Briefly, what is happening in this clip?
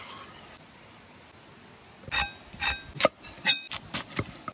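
A knife cutting vegetables on a wooden board, heard as a series of sharp clicks.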